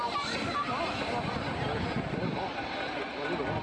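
People's voices talking over a steady, loud background noise.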